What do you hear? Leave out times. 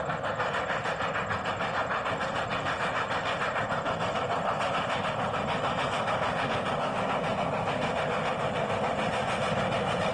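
Strasburg Rail Road No. 90, a 2-10-0 decapod steam locomotive, working a freight train with rapid, even exhaust beats. It grows louder and fuller as it draws near.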